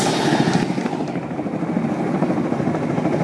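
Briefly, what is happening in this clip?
Tandem-rotor H-46 Sea Knight helicopter hovering low overhead, its twin rotors giving a steady, dense chopping beat over the turbine noise.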